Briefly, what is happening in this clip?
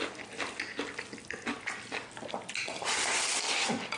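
Close-up eating sounds of a person chewing fried rice and braised pork intestines: wet chewing and mouth noises throughout.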